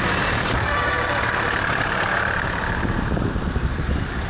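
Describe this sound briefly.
Road traffic on a wet road.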